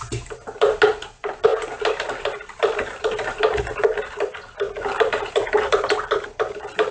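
A spoon clicking and scraping against the inside of a plastic jug, stirring washing powder into a mix of used cooking oil and hot water, with repeated irregular taps throughout.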